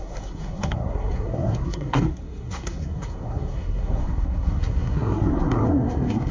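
A car door shutting with a single thump about one and a half seconds in, over a steady low rumble, with scattered light clicks.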